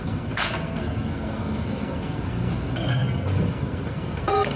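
Metal tools and engine parts clinking as they are handled: a sharp click about half a second in, then two ringing metallic clinks, over a steady low background rumble.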